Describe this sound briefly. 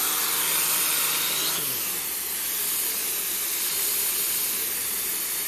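Shark Stratos upright vacuum running with its air-driven turbo brush on the hose, being run over couch upholstery. There is a steady motor and airflow noise with a hiss of air bleeding through the suction-control valve.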